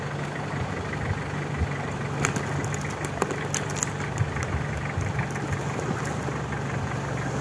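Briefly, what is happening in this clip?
Off-road vehicle's engine running steadily at low revs, fairly faint, with scattered small sharp clicks over it, while the vehicle crawls forward over a rocky trail.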